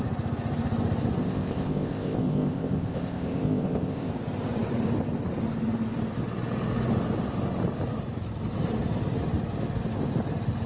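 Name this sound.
motorcycle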